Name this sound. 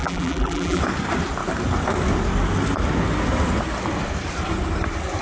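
paving stones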